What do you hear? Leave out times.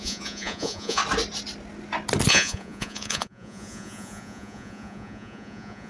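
Plastic hand brush and dustpan sweeping up onion skins.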